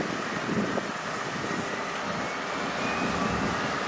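A large engine running steadily, with a faint whine that rises in pitch a few seconds in.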